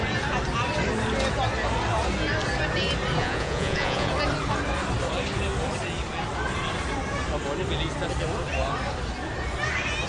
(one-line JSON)
{"title": "wien-stadlau, wheel of fortune", "date": "2010-09-24 17:06:00", "description": "wheel of fortune at the stadlauer kirtag annual fair 2010", "latitude": "48.22", "longitude": "16.45", "altitude": "156", "timezone": "Europe/Vienna"}